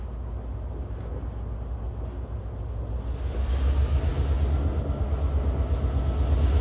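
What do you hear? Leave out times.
EMD GP38-2 diesel-electric locomotive approaching and passing close by, its non-turbocharged V16 diesel engine running with a rhythmic low throb.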